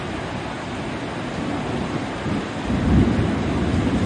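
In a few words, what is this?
thunderstorm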